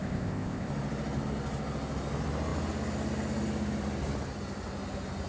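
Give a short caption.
The factory-supercharged 312 cubic-inch V8 of a 1957 Ford Thunderbird F-code idling steadily.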